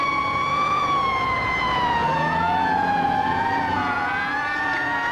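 Fire apparatus sirens wailing, slowly rising and falling in pitch, with two or more sirens overlapping. A second siren winds up in pitch a little after two seconds in.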